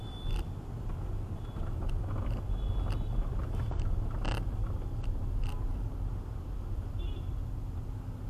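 Low, steady engine and road rumble inside a moving car's cabin, picked up by a windscreen dashcam in slow town traffic, with a few irregular sharp clicks and knocks.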